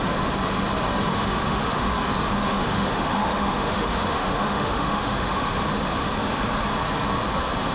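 Steam locomotive and tender moving slowly along the platform: a steady hiss and rumble with no distinct beat.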